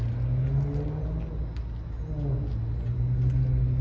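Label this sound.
vehicle engine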